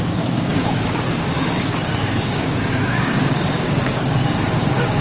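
Outdoor natural ambience: a steady high hiss with a few faint, short chirping calls scattered through it.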